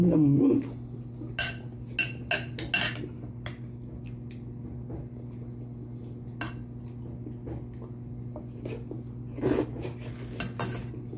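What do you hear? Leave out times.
A metal spoon clinking against a glass serving bowl.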